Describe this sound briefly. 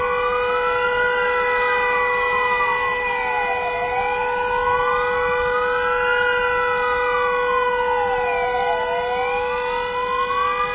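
Sirens of several fire engines wailing together, their rising and falling cycles out of step with one another, over a steady unbroken siren tone. This is the commemorative sounding of sirens at 'W' Hour, not an emergency call-out.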